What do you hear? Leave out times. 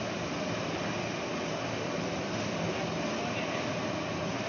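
Steady, even background noise in a busy kitchen, with faint indistinct voices of people working now and then; the pouring of the ingredients into the pot does not stand out.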